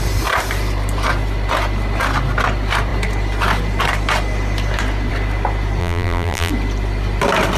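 Scattered light clicks and knocks of a horseshoe crab's shell being handled and pried apart by hand, with a cluster of louder knocks near the end, over a steady low hum.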